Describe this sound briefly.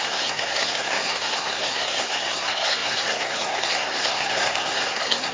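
Hand-cranked burr coffee grinder grinding coffee beans, a steady gritty crunching and crackle of the beans being crushed as the crank is turned fast.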